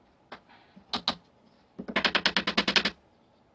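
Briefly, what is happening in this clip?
Scattered wood-on-wood clicks and knocks from the parts of a wooden rocking chair being fitted and handled.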